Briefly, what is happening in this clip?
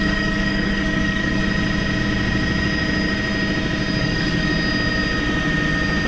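Helicopter running steadily as it comes in low to land: a constant high whine with several held tones over a low rumble.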